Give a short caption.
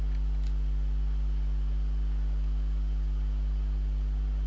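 Loud, steady electrical hum: a low buzz with a row of steady overtones above it that does not change throughout. A couple of faint clicks sit under it.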